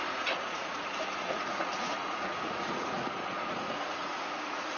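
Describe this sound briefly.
Heavy construction machinery running: the diesel engines of trucks and earthmoving vehicles make a steady mechanical noise.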